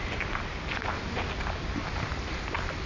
Ascolto il tuo cuore, città. I listen to your heart, city. Chapter X - Valentino Park at sunset soundwalk and soundscape in the time of COVID19: soundwalk & soundscape
Monday March 16th 2020. San Salvario district Turin, to Valentino park and back, six days after emergency disposition due to the epidemic of COVID19.
Start at 6:17 p.m. end at 7:20 p.m. duration of recording 1h'03’00”
Walking to a bench on riverside where I stayed for about 10’, from 6:35 to 6:45 waiting for sunset at 6:39.
The entire path is associated with a synchronized GPS track recorded in the (kmz, kml, gpx) files downloadable here: